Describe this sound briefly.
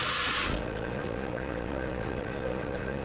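Kitchen sink sprayer running water through a reusable coffee filter full of decapsulated brine shrimp eggs, rinsing the bleach off them. The spray comes in several spells, stopping briefly a few times, with small knocks and clinks in the gaps.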